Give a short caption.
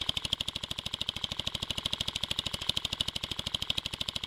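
Briggs & Stratton 8 hp single-cylinder engine of a 1962 Simplicity Model W walk-behind tractor running steadily with a fast, even firing beat.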